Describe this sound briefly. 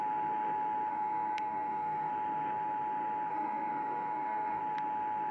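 Emergency Alert System Required Monthly Test header played through an AM radio's speaker.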